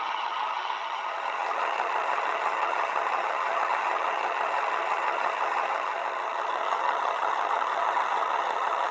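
Sound decoder in a Roco H0 model of a DB class 628.4 diesel railcar, playing a steady diesel engine running sound through the model's small speaker as the train rolls along.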